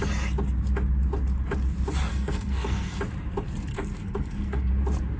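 Close-up wet chewing and lip-smacking of someone eating braised chicken with their hands, about three clicks a second, over a low steady hum.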